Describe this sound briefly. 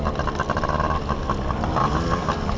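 Yamaha PW80's small two-stroke single-cylinder engine revving up and down under throttle while riding, close to the helmet camera.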